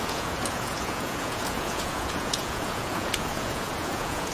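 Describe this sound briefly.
Gentle rain falling steadily: an even hiss with a few sharper drop ticks scattered through it.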